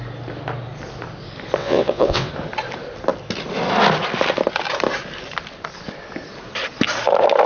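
Dry cat kibble being handled in a plastic bucket: scattered clicks and rustles as it is scooped, then a louder, dense rattling near the end as the pellets are poured out.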